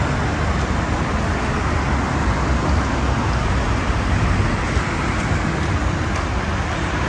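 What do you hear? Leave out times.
Steady city street traffic noise.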